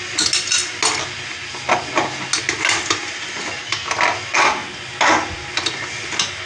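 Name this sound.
clinking objects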